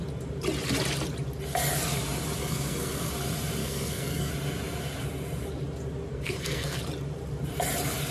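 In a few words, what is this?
pouring water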